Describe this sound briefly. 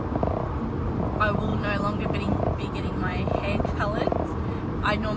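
A woman talking over the steady engine and road noise of a moving car, heard inside the cabin.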